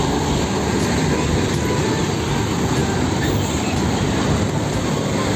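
Steady, loud rumble of a heavy vehicle running.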